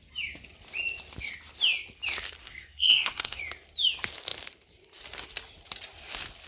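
Footsteps crunching through dry leaf litter and brushing past bamboo stems. Over them a bird sings a quick series of about nine short, downward-sliding whistled notes, about two a second, ending a little past halfway.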